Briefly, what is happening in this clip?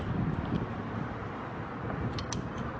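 Steady outdoor rumble of wind on the microphone and road traffic beside a parked car.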